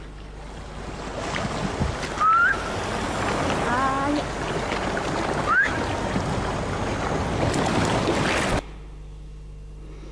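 Ama divers' isobue breathing whistle: two short, loud rising whistles, about two and a half and six seconds in, over a steady wash of sea water. It is the sharp whistled exhale a free diver makes on surfacing, which protects the lungs. The sound cuts off suddenly near the end.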